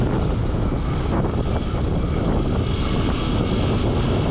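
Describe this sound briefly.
Steady road rumble and wind noise of a vehicle in motion.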